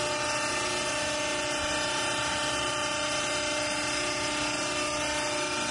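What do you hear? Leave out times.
Hydraulic baler's electric motor and pump running with a steady whine.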